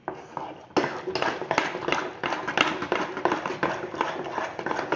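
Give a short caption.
A spatula scraping and knocking against a granite-coated saucepan in quick, continuous stirring strokes through thick cooked gram-flour and buttermilk batter.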